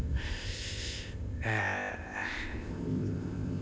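Steady low rumble of a moving sleeper bus heard from inside its passenger cabin. About half a second in comes a short breathy rush of noise, and near two seconds a brief falling breathy sound.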